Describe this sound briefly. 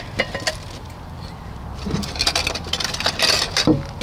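Rummaging among kitchen items while searching for the nutmeg: two bursts of rustling and clinking.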